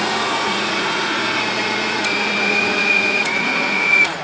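Sahara mixer grinder's motor running at full speed, grinding granulated sugar into fine powder in its small stainless-steel dry-grinding jar, with a steady whine over the noise. It is switched off near the end and winds down.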